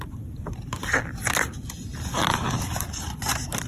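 A picture-book page being turned by hand: a few crisp paper crackles and rustles, the loudest about two and a half seconds in.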